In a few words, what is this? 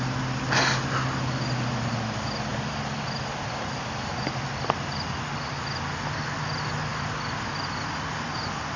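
insect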